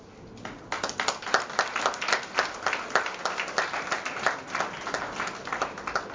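Audience applauding: many hand claps start about half a second in and thin out near the end.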